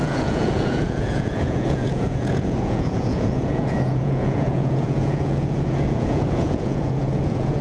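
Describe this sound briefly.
Short-track stock car's engine running hard at racing speed, heard from on board the car.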